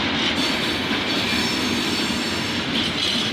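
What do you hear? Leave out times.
Container freight train passing, hauled by two electric locomotives.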